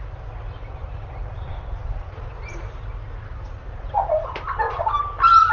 Australian Magpie Calling, Littlehampton, South Australia - Australian Magpie Calling
Male Australian Magpie (gymnorhina tibicen)
Recorded on 6th Sep 2008
Recorded using Schoeps CCM4Lg & CCM8Lg in M/S configuration into a Sound Devices 702 CF recorder. Rycote/Schoeps blimp.